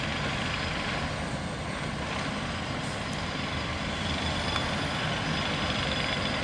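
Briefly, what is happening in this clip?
Heavy construction machinery and trucks working: a steady engine rumble.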